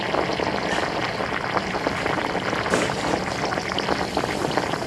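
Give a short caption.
Banana slices deep-frying in a large industrial fryer of hot oil: a steady sizzle of bubbling oil full of small crackles.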